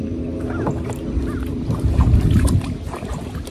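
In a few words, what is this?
bird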